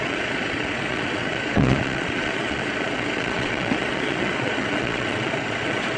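A parked vehicle's engine idling steadily, with a single sharp thump about one and a half seconds in.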